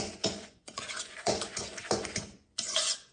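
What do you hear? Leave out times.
Metal fork stirring a thick coconut, sugar and egg filling in a mixing bowl, clicking and scraping against the bowl in rapid, irregular strokes.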